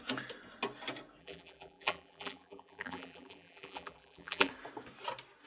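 Irregular clicks, scrapes and knocks of a PCIe Wi-Fi card's metal bracket being worked into the expansion-slot opening of a desktop PC's sheet-steel case as the card is seated, with a sharper knock about one and a half seconds in and another a little past halfway.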